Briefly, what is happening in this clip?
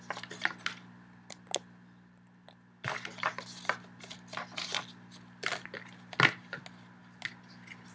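Cardboard box and foam packaging being handled as earphones and their cable are tugged free: irregular rustling, scraping and clicking.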